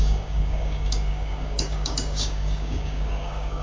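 Several faint computer mouse clicks, about five, scattered between about one and two and a half seconds in, over a steady low hum.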